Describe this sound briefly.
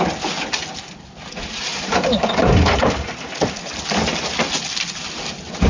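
Rusty corrugated tin roofing and old porch wood being worked loose by hand: irregular scraping, rattling and knocking.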